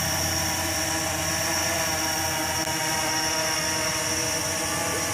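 Blade 350QX quadcopter's four brushless motors and propellers running steadily in a low hover just after takeoff: an even hum with a thin high whine over it. A single brief click about two and a half seconds in.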